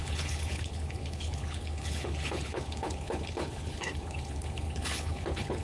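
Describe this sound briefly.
Cleaver chopping beef brisket on a wooden chopping board.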